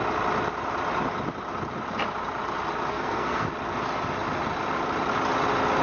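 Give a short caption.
Volvo FH12's 12-litre six-cylinder diesel running steadily under load, powering the Joab hooklift's hydraulics as a roll-off container is pulled up onto the truck.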